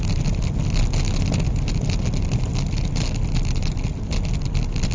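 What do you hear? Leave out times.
Wind rushing over a bike-mounted action camera's microphone and tyres rolling on rough, gravelly asphalt during a fast downhill ride, with many small clicks and rattles from the bike and camera mount over the bumps.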